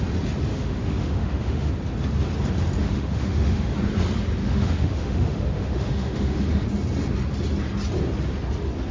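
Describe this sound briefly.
Freight train boxcars rolling past close by: a steady low rumble of steel wheels on rail, with a few short clanks along the way.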